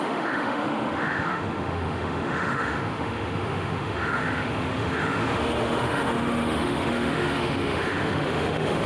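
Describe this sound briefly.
Diesel locomotive engines running with a deep rumble as a freight locomotive creeps forward.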